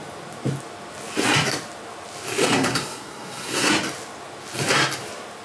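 Kitchen knife chopping soaked wakame seaweed on a wooden cutting board: about six chops, roughly one a second, each a knock of the blade on the board.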